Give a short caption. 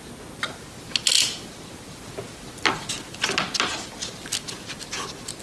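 Small plastic-and-metal lens filters clicking and scraping as they are pulled off the Osmo Pocket's lens housing and set into and taken from their fitted storage case.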